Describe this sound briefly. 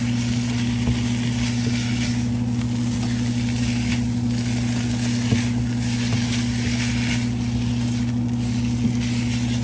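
Sliced deli chicken and ham with shredded cheese sizzling steadily in a frying pan while being stirred and pushed around with a utensil. A steady low hum runs underneath.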